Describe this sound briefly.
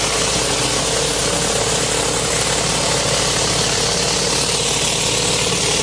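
Pressure washer engine running steadily, with the hiss of high-pressure water jets from a rotary surface cleaner spinning over wet concrete.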